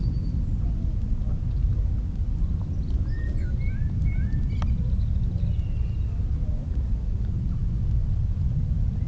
During the open day at Brazier's Park, we discovered they are raising some pigs there in an orchard. The pigs were wonderful company, and so we hung out with them for a little while, listening to their small grunts and munching sounds, and the noises of folk passing by and remarking on the pigs. Very simple recording just made by leaving my EDIROL R-09 on the floor beside the field with the pigs in it.
United Kingdom, European Union, 6 May 2013, 13:30